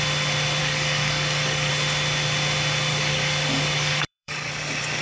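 Steady low hum with a faint hiss from an idle M3D 3D printer just after a finished print, with a thin steady whine over it. The whine stops about four seconds in, at a moment of dead silence, and the hum then carries on slightly quieter.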